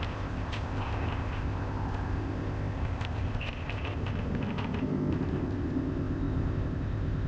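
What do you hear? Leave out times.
Steady running drone and road rumble of the small vehicle carrying the camera, with scattered clicks and rattles over bumps in the pavement.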